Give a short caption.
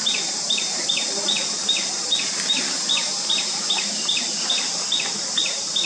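Outdoor forest ambience.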